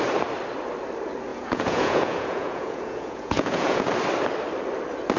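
Aerial firework shells bursting overhead: a series of sharp bangs, roughly one every one to two seconds, each trailing off over about a second.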